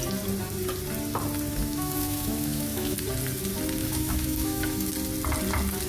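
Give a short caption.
Corn kernels sizzling in hot oil in a nonstick frying pan, a steady hiss throughout. Scattered clicks and scrapes come from a spoon and spatula against the pan as the kernels are spread and pressed flat.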